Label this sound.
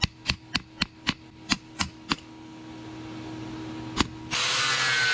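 hammer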